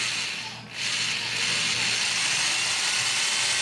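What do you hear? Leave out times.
Electric drill running with a twist bit boring into a small, hard, dark oval object held in the hand, with a steady motor whine.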